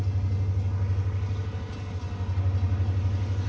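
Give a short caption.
Diesel-electric freight locomotive's engine running under power as the train pulls through, a loud, steady low rumble.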